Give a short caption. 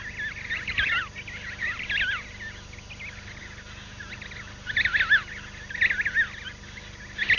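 Emperor penguin chick peeping.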